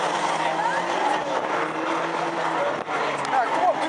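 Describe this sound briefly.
Several banger cars' engines revving together in a destruction derby, their pitches rising and falling over one another, with occasional sharp knocks.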